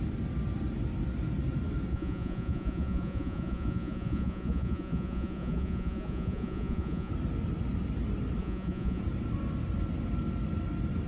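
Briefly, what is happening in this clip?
Steady, even rumble of an Airbus airliner's jet engines and airflow, heard from inside the passenger cabin, with a faint whine above it.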